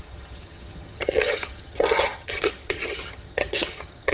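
The last of the beaten eggs being scraped out of a mixing bowl into a frying pan: a series of short, rough scraping strokes, with a sharp knock about two seconds in.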